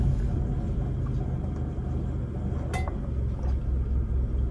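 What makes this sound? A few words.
car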